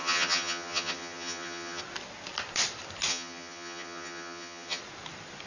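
Plastic back cover of a Samsung Galaxy S4 being snapped onto the phone: scattered sharp clicks as its clips are pressed home, the two loudest about two and a half seconds in, half a second apart.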